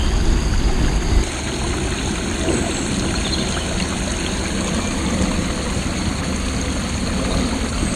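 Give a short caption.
Water from a small spring trickling and running steadily down a muddy forest channel.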